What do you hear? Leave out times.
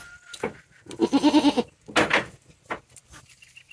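Goats bleating: a quick run of short, sharp sounds.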